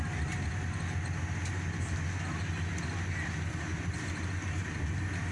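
Road noise of a moving vehicle heard from inside: a steady low engine and road rumble with a hiss over it.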